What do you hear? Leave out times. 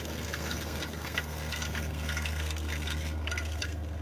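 A conveyor belt and a Bobcat S70 skid-steer loader running together.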